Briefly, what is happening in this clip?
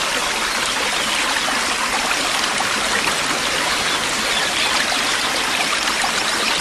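Waterfall: falling water running in a steady, even rush with no breaks.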